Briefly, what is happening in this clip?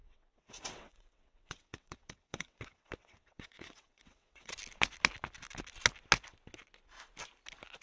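Crisp snow crunching and crackling under a ski boot and touring skis as the boot shifts.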